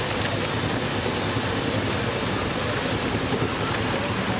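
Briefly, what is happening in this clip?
Cog railway train running, heard from aboard: a steady, loud rumble and rush of noise with no clear rhythm.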